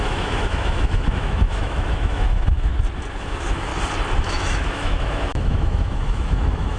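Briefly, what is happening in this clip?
John Deere tractor diesel engine running steadily under load while pulling a disc harrow through dry soil. The sound shifts a few times as the view moves between tractors.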